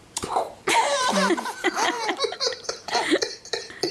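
Baby laughing in a run of high-pitched bursts starting about half a second in, set off by her pacifier being pulled out of her mouth.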